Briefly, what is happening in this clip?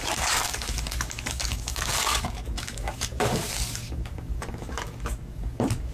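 Foil-wrapped trading card packs crinkling and rustling as they are pulled from a cardboard hobby box and stacked, with a few sharp taps.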